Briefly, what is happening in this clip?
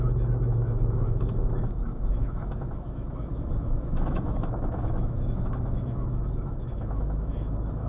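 Lorry cab interior: diesel engine and road noise, a low rumble that swells and eases as the truck drives along.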